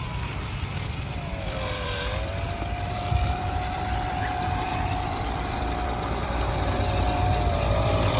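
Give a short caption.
F3A precision-aerobatic model airplane's motor and propeller whining as it taxis on the ground.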